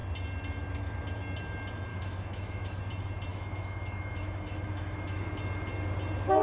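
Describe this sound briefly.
GE C40-8 diesel locomotives running under power, their engine drone growing steadily louder as the train approaches.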